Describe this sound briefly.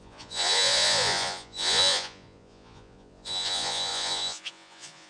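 Cordless drill-driver running in three short bursts, its motor speeding up and slowing with each trigger pull, as it backs out the screws that hold a wall switch in its electrical box.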